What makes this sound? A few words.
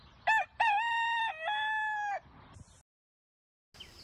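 rooster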